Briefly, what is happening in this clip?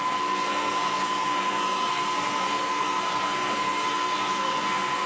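Vertical milling machine spindle running with a steady high whine while a center drill spot-drills a row of holes in steel.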